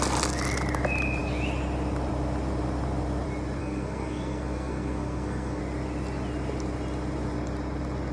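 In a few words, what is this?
plastic packaging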